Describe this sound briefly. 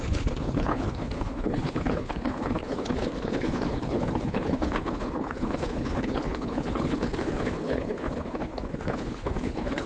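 Mountain bike rolling over a rough, rocky trail: a constant crunch of tyres on stones and gravel, with the bike rattling and many small knocks.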